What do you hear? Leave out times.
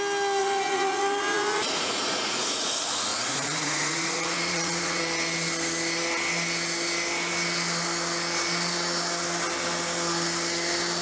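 A few light clicks as the router bit is tightened with a wrench.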